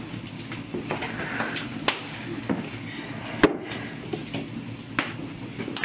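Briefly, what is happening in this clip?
Kitchen knife chopping and scraping onions on a wooden cutting board, with irregular sharp knocks of the blade on the board and the rustle of onion pieces and skins being handled.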